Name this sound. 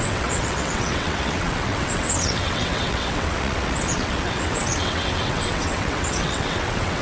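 bird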